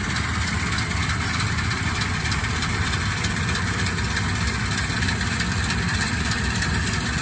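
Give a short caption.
New Holland TC5.30 combine harvester running steadily under load as it cuts and threshes rice, its engine and threshing machinery making a continuous hum.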